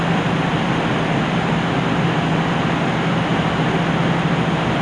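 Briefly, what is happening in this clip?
KiHa 75 diesel railcar's engines idling while the train stands at a station: a steady drone with a constant low hum that swells slightly now and then.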